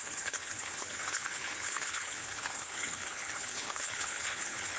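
Cypriot wine sausage pieces and freshly cracked eggs sizzling in hot oil in a stainless steel frying pan, a steady hiss with fine crackling.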